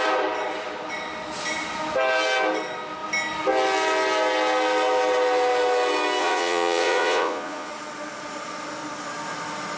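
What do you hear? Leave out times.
Air horn of CSX 7252, a rebuilt GE CM44AC diesel locomotive, blowing for a grade crossing.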